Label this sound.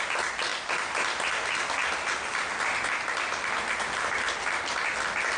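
applause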